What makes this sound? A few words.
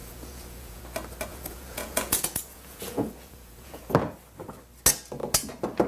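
ruler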